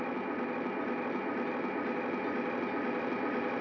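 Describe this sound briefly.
Live band holding a loud, dense drone of sustained tones, likely distorted electric guitar through effects.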